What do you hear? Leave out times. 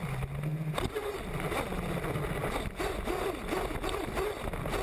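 1/8-scale off-road nitro buggy's small glow engine, heard from on board, revving up and down again and again as the buggy accelerates and brakes around the dirt track, with a steady rush of noise over it.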